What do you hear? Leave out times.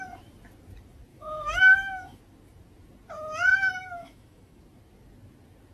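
Domestic cat meowing repeatedly.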